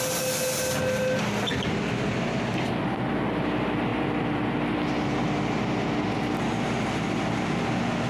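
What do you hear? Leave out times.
MTR M-Train electric multiple unit running, heard from inside the carriage: a steady rumble of wheels on rail with the traction-motor whine.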